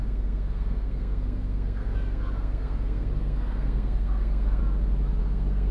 Bisha Fishing Port, Keelung City - Walking in the marina
Walking in the marina
Keelung City, Taiwan, 2 August